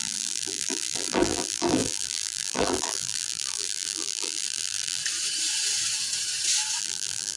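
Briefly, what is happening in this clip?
Gas stove burner flame hissing steadily while a naan is toasted over it.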